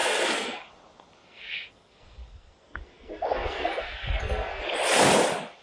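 Wind gusting across the microphone and small waves washing on the sand: a few short swelling rushes of noise, the loudest near the end, with low buffeting in the middle.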